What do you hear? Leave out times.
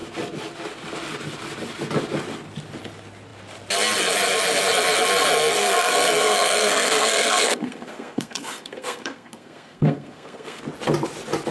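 A small battery-powered spin brush buzzing as it scrubs the Bakelite radio cabinet.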